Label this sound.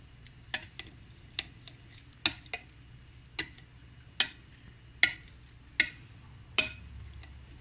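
tapping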